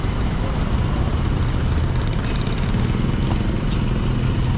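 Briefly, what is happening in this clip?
Motor vehicle engines idling in street traffic: a steady low hum with road noise, and a couple of faint clicks.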